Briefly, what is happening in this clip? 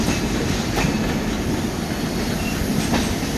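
Tejas Rajdhani's LHB passenger coaches rolling past, wheels clicking steadily over the rail joints above a continuous low rumble.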